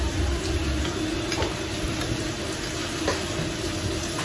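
Butter melting in a heating frying pan: a faint, steady sizzle with a few small ticks.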